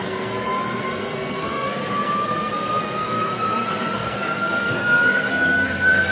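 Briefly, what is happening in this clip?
Porsche Taycan electric drive unit being spun up on a test rig.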